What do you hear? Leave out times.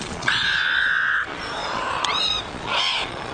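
Silver gulls squawking repeatedly, short harsh high calls.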